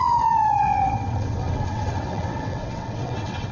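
A siren's wail falling in pitch over about a second, loud at first, then giving way to quieter street noise; the sound cuts off abruptly near the end.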